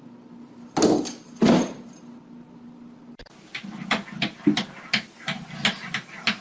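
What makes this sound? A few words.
cat paws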